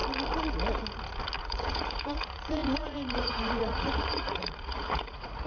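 A man humming a tune while riding a mountain bike over a rocky trail, with wind rumbling on the microphone and the bike rattling and clicking over rocks.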